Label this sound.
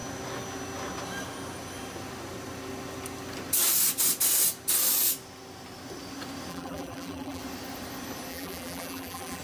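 air blow gun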